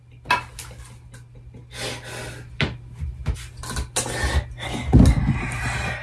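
Movement and handling noise close to the microphone: scattered soft knocks and clicks, rustling and breaths, with one heavy thump a little past four and a half seconds in, over a faint steady hum.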